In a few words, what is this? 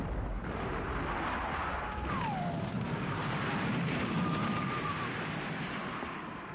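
explosion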